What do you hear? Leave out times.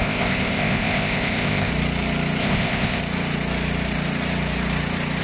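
Engine-driven pump running steadily as it pumps sewage out of a clogged manhole.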